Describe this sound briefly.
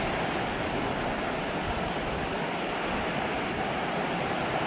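Heavy hurricane rain falling steadily.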